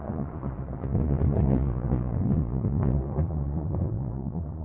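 Thunderstorm: a long roll of rumbling thunder over rain, loudest in the middle, with a few sharp crackles.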